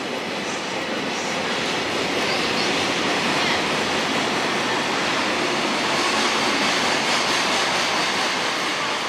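A train running past on the station tracks: a steady rushing noise of wheels on rail that builds up and then eases off near the end.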